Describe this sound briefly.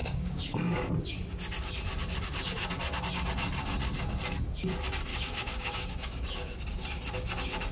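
Hand wet-sanding of a polycarbonate headlight lens with sandpaper: quick, steady back-and-forth rubbing strokes that scour off an old coat of varnish.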